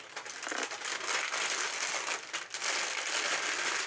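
Clear plastic wrapping crinkling and crackling as it is handled and pulled open to free a small ring box, growing louder over the first second and then steady.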